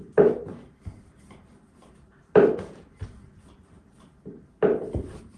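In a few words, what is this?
knife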